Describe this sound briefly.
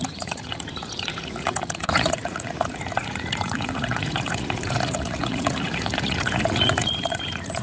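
Shallow stream water running, trickling and gurgling over mossy stones and dead leaves.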